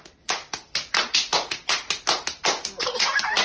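A quick, even run of sharp hand claps, about three a second, starting right after a countdown.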